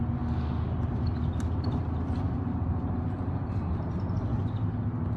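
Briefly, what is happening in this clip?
Route bus heard from inside the passenger cabin: steady engine drone and road noise, its pitch rising and falling a little. A few sharp clicks and rattles come through now and then.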